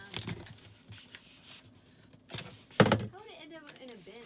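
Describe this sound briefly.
Handheld packing-tape gun worked on a cardboard mailer: a short rip and sharp snap of tape.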